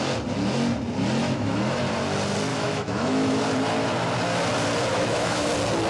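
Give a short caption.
Blown big-block V8 in a Holden revving hard through a burnout, its note rising and falling repeatedly over the roar of spinning, smoking tyres.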